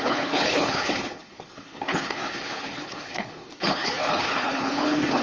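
Battery-powered ride-on toy ATV's small electric motor whining steadily as it drives. It cuts out after a little over a second for about two and a half seconds, with a few clicks, then runs again.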